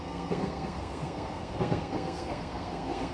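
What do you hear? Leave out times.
Interior running sound of an E233-7000 series electric commuter train at speed.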